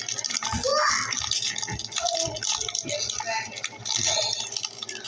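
Foil Pokémon booster pack wrapper crinkling and rustling as hands handle and open it.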